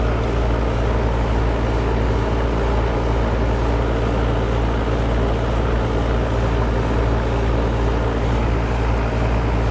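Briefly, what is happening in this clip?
A 4-ton residential air-conditioning condensing unit running: the compressor's steady low hum under the even whoosh of the condenser fan. The compressor is back in operation on a newly replaced capacitor, drawing about 11.7 amps.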